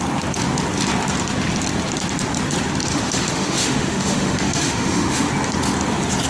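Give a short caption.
Street fire crackling.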